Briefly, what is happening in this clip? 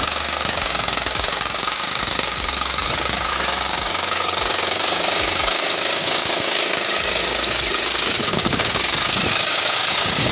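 16 kg corded electric demolition hammer (breaker) chiselling into rock, a loud continuous rapid hammering as the bit is pressed into the stone.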